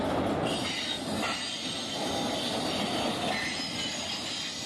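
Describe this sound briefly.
Enclosed autorack freight cars of a long Norfolk Southern mixed freight rolling past at close range on a climbing grade. The steel wheels squeal in several steady high tones over a continuous rumble, with an occasional wheel clack.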